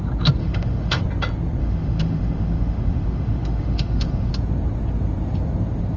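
Click-type torque wrench ratcheting on the rear motor mount bolt of the car, a series of sharp, unevenly spaced metal clicks as the bolt is tightened toward 74 ft-lb.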